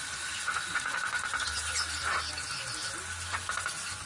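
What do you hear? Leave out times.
Pressure-washer water jet hissing onto a cassette-deck front panel while a paintbrush scrubs it.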